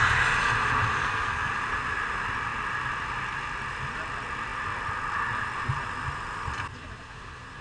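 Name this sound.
passing vehicle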